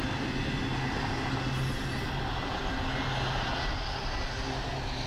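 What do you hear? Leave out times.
Intermodal freight train's cars, loaded with highway trailers and containers, rolling past at a grade crossing, their steel wheels running on the rails in a loud, steady noise.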